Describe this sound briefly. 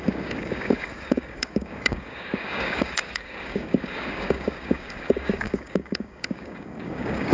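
Mountain bike running down a rough dirt singletrack: steady tyre and wind noise on a helmet-mounted microphone, broken by frequent irregular sharp clicks and knocks as the bike jolts over bumps.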